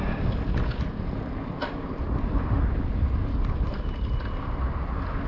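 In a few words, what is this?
wind noise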